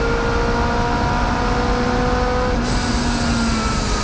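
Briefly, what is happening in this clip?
Onboard engine sound of a Rotrex-supercharged Lotus Exige being driven hard on track.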